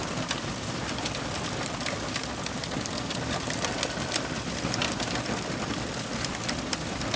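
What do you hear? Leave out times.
Wood fire crackling: many small sharp pops and snaps, scattered irregularly over a soft steady hiss.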